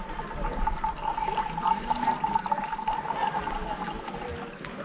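A thin stream of liquid trickling into a mug while pour-over coffee brews. It makes a steady ringing note that fades out about four and a half seconds in.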